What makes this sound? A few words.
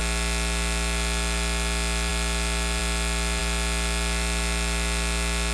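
phone line hum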